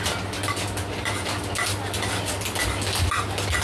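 Cutlery clinking against a dish during eating: a string of irregular light clicks, some with a short ring, the loudest a little past three seconds in.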